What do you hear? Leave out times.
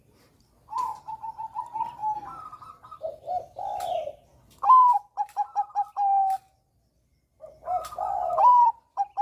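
Zebra dove (perkutut) cooing.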